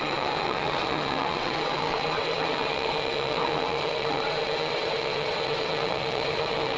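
Steady electric machine running noise from the CNC-converted Acra 9x42 milling machine and its motor drives: an even hiss with a constant high whine and a steady mid-pitched hum.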